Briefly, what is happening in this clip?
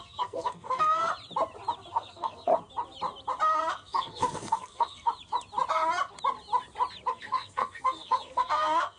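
Hen and chicks calling.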